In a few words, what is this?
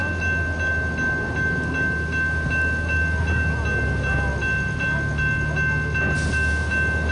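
crossing bell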